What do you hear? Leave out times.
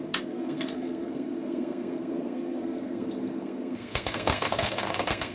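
Light metallic clinks of cutlery pieces being handled on a steel workbench, over a steady low hum.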